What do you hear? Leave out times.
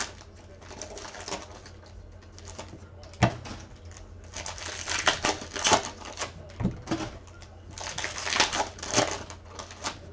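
Paper trading cards rustling and sliding as a stack is flipped through by hand, in repeated bursts with a few sharp taps along the way.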